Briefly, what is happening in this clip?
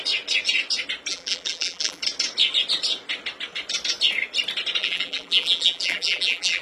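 Black-browed reed warbler (kerak basi alis hitam) singing.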